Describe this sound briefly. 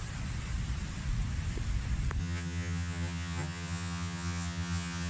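Heavy rain falling steadily over a deep rumble.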